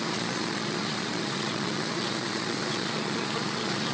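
A steady low mechanical hum made of several constant tones over a faint outdoor background.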